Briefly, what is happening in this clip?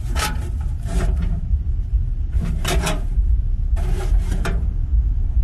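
A rusty tin lunch box being handled: scattered metal taps, knocks and scrapes as it is turned over, set down and its hinged lid opened and closed.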